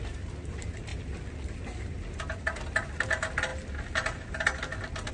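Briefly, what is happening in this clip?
Rain falling and pattering on a nearby surface, with many sharp drop hits, over a low steady rumble.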